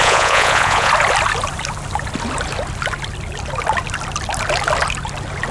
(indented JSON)
{
  "title": "Degerhamnsvägen, Degerhamn, Sverige - Small waves stoney beach",
  "date": "2020-09-10 14:18:00",
  "description": "Small waves stoney beach. Recorded with zoom H6 and Rode ntg 3. Øivind Weingaarde.",
  "latitude": "56.36",
  "longitude": "16.41",
  "timezone": "Europe/Stockholm"
}